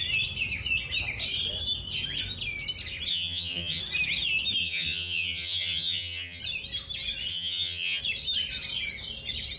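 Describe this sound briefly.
Oriental magpie-robins singing without a break: a dense stream of quick, varied chirps and whistles, several birds overlapping and answering one another.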